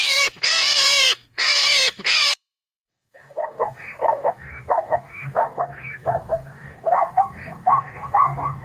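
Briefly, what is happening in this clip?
Animal calls.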